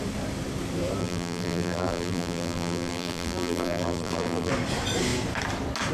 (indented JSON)
{
  "title": "Krems an der Donau, Österreich - Inn",
  "date": "2013-05-08 12:00:00",
  "description": "Lunch's served at an inn in Krems, next to the public spa; the clutter of the plates, cutlery, & the conversation of the guests make a wonderful piece in an instant",
  "latitude": "48.41",
  "longitude": "15.60",
  "altitude": "194",
  "timezone": "Europe/Vienna"
}